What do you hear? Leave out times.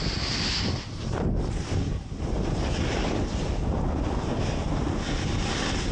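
Wind rushing over an action-camera microphone, mixed with the rough scraping hiss of sliding down steep snow.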